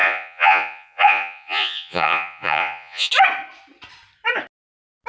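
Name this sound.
dog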